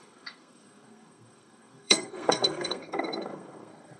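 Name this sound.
cat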